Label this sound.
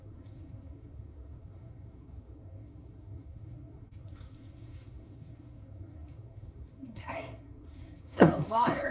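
water tap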